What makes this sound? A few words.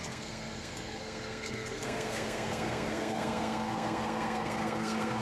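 appliance motor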